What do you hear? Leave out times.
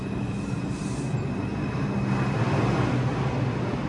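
New York City subway train rolling along the platform and braking to a stop, with a steady low rumble and hum.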